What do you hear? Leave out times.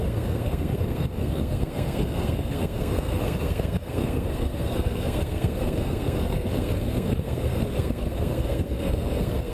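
Car engine running at speed around a racetrack, with steady wind and road noise.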